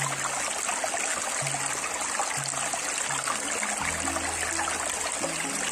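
Shallow stream running and splashing over rocks, a steady rushing that cuts off abruptly near the end.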